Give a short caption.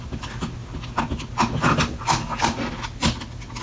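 Light hand-handling sounds while a cordless drill is being reassembled.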